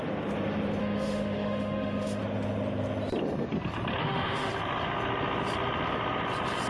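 Claas 105 combine harvester's engine running steadily while cutting corn, then an abrupt switch about three seconds in to a Belarus MTZ-80 tractor's four-cylinder diesel running, higher and busier in sound.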